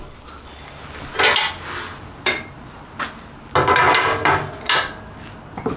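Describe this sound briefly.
Steel parts of a manual tube bender clanking and clinking as they are handled, fitted into a bench vise and assembled: several irregular bursts of metal knocks and rattles.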